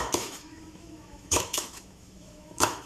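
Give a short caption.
Kitchen knife chopping moringa drumstick pods into short pieces on a wooden cutting board.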